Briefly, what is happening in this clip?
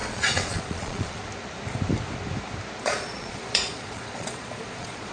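Stainless steel bowl clinking and scraping as a toddler eats from it with his fingers and pushes it on the floor: scattered groups of sharp metallic knocks.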